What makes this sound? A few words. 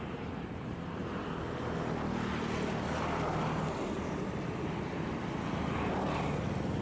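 jet airliner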